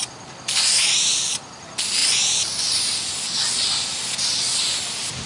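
Clear lacquer top coat being sprayed: a hissing spray in sweeping passes, stopping twice briefly in the first two seconds, then running on steadily. A short low thump comes near the end.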